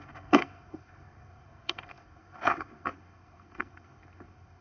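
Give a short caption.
Light metallic clicks and clinks of rifle cartridges being handled and knocking together.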